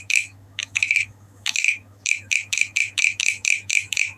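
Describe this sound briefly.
A small wooden croaking frog (frog guiro) played by scraping its stick along the ridged back.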